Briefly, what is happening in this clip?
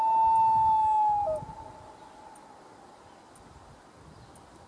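Common loon giving a wail.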